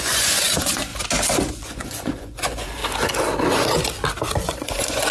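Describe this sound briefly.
Plastic packaging crinkling and rustling in several stretches as it is handled and pulled open, with a few sharp knocks and taps in between.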